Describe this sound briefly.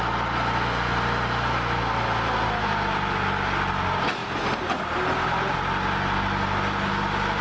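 Caterpillar 416 backhoe loader's diesel engine running steadily as the machine is driven slowly.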